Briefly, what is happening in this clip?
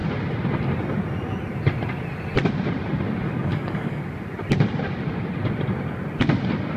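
Aerial firework shells of a fireworks salute going off.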